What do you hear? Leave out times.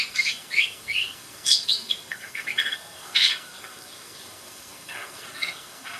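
Caged songbird calling steadily in quick runs of sharp, sparrow-like chirps and short rattling trills.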